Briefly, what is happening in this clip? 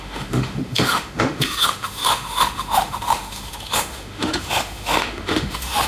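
Close-miked crunching and chewing as someone bites through firm green sticks taken from a silicone mould: many sharp, irregular crunches one after another.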